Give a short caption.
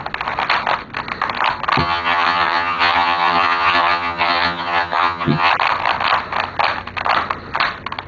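A new 3x3 Studio speedcube, not yet broken in, being turned rapidly by hand: fast runs of plastic clicking and clacking.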